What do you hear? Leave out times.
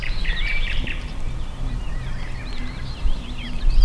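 Small birds singing in repeated bursts of quick chirps and trills, over a low rumble that is the loudest sound.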